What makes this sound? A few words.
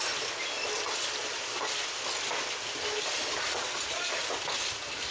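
train wheels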